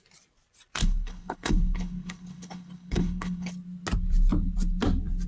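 Hands handling a stack of trading cards: a run of sharp taps and clicks as the cards are flicked and moved, starting about half a second in, over a low steady hum.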